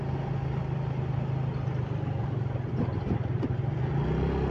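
Motorcycle engine running at steady cruising speed, heard from the rider's seat with wind and tyre noise. It grows slightly louder and deeper about four seconds in.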